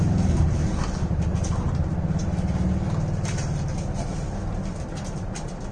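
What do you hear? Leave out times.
Maggi noodles being slurped and chewed straight off plates with no hands, heard as scattered short wet clicks and slurps over a steady low hum that slowly fades.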